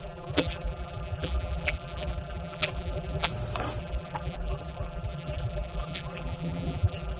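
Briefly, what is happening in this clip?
Mukbang eating sounds.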